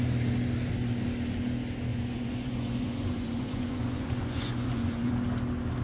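Small fishing boat's engine running steadily under way, a constant drone with the hiss of water and wind over it.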